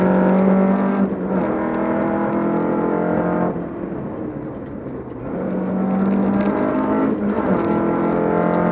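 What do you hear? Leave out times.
Volvo 242 rally car's engine held at high revs, heard from inside the cabin.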